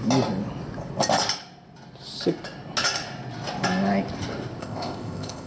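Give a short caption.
Sabian cymbals and their stand hardware being handled and fitted onto a drum kit's cymbal stands: scattered metallic clinks and knocks at irregular intervals.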